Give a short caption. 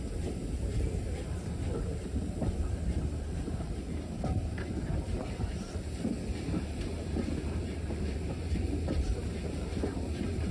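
Heritage railway carriage of a steam-hauled train running along the line, heard from the carriage window. A steady low rumble runs throughout, with irregular clicks and knocks from the wheels on the track.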